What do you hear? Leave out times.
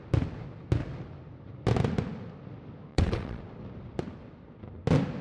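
Daytime fireworks display.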